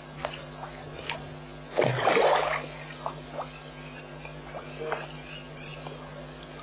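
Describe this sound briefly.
Crickets chirping in a steady, rapid pulse over a low, steady hum.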